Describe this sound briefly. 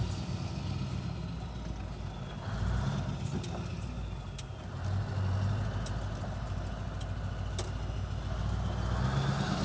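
Scania 164L 580 V8 diesel with an open exhaust, driving through town under load: a deep engine note that climbs and drops again and again as it pulls through the gears.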